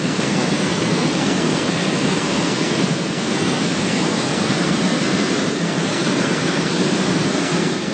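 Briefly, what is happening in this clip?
Water pouring over a wide man-made weir into a pool: a steady, even rush of falling water.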